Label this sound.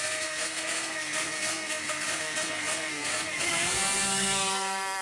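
motorcycle engine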